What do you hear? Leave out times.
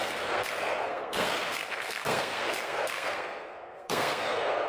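Rapid gunfire from an AR-15-style rifle and a handgun fired together, the shots coming fast and overlapping, each trailing off in echo.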